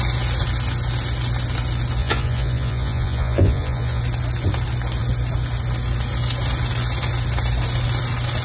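Diced white onions frying in a thin coat of olive oil in a cast-iron skillet over medium-high heat: a steady sizzle, with a few light knocks, the clearest about halfway through.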